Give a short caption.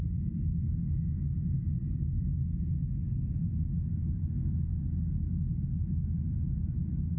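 Cabin noise of a Boeing 737-800 in the climb after takeoff: the steady low rumble of its CFM56-7B turbofan engines and rushing airflow, heard from a window seat over the wing, with a faint steady high whine.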